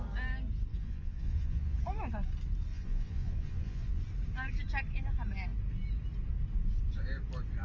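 Steady low rumble of a taxi running, heard from inside its cabin.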